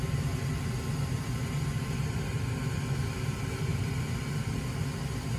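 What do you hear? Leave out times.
A 2002 Goodman gas furnace running on a heat call: its draft inducer motor hums steadily and the lit gas burners rush. The pressure switch has closed now that its dirty passage has been cleaned out.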